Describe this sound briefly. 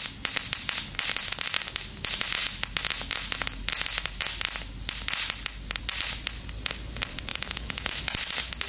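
Firework fountains from a 'Lighthouse' compound of red and green flash fountains burning one after another, with a dense, rapid crackling of popping sparks.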